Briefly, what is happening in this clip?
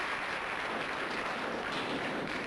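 Concert-hall audience applauding.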